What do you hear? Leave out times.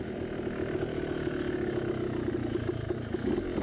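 Dirt bike engine running hard, its pitch rising and falling over and over as the throttle is worked along a twisting trail, with some rattling from the bike over rough ground.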